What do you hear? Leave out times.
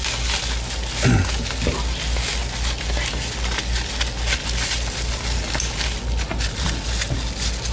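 Bubble wrap crinkling and tape tearing as hands cut and unwrap a small wrapped lock, with scissors snipping and a few sharp clicks.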